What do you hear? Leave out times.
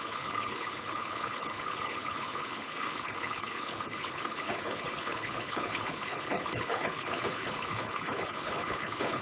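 Bosch Serie 4 VarioPerfect washing machine in its rinse cycle: a steady rush of water running in and sloshing in the drum, with a few brief splashes or knocks.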